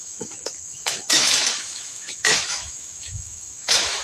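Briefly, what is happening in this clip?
Steady high insect buzz of a tropical plantation.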